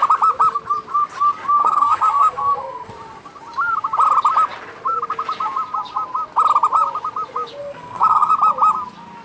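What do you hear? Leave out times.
Zebra dove (perkutut) cooing.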